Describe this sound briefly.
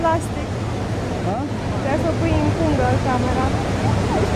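The Horseshoe Falls at Niagara: a steady, loud rush of falling water and spray heard up close from the boat. Many scattered voices call out over it.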